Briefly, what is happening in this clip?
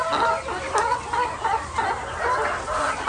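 A flock of laying hens and pullets clucking, many short calls overlapping one another.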